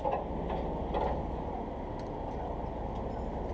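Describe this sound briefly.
Fishing charter boat's engine running steadily, a low hum under wind and water noise.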